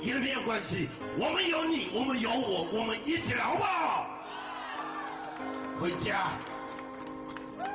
Ketagalan Boulevard, Taipei - Protest
Ketagalan BoulevardTaiwan aborigines protest, Aboriginal singer, Sony ECM-MS907, Sony Hi-MD MZ-RH1